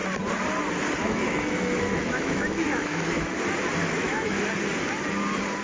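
Loud, steady rush of a waterfall pouring into its plunge pool, heard close up from inside the pool, with voices over it.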